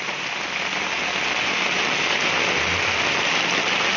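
Heavy rain falling onto a flooded street: a steady hiss of rain on standing water that grows a little louder over the first two seconds.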